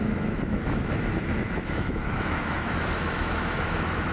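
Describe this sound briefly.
Steady traffic noise heard from a moving vehicle in dense motorcycle and car traffic: engines and road noise run without a break.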